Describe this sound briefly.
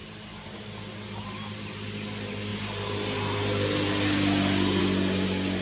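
A motor vehicle's engine running and passing by.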